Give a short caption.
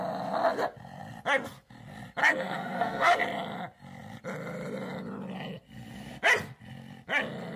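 A dog growling at its own reflection in a mirror, long growls broken by short sharp barks.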